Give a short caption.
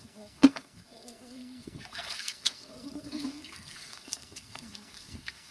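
Hands splashing and sloshing in shallow muddy water while groping for fish.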